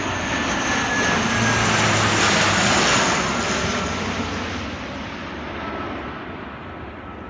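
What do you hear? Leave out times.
Lockheed C-130 Hercules four-engine turboprop flying low overhead.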